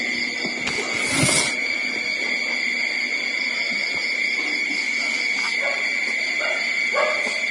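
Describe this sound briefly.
Newborn puppies making faint short squeaks and grunts while nursing, over a steady high-pitched whine.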